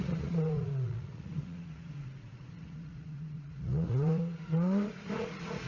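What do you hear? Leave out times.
2003 Nissan 350Z's 3.5-litre VQ35DE V6 on its stock exhaust.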